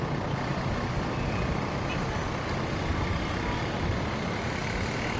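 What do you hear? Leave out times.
Steady din of busy city road traffic: car and bus engines and tyres in slow, congested streets.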